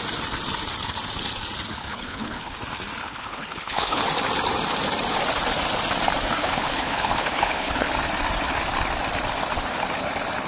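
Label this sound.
water gushing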